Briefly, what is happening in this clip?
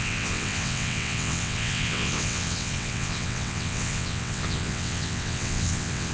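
Domestic cat purring faintly and low while being stroked and scratched on the head.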